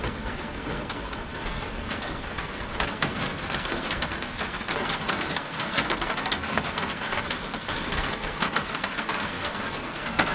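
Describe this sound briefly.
Steady rain falling, with many close drops ticking irregularly on a surface.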